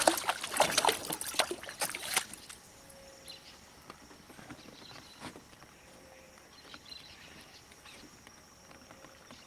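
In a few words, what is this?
fish splashing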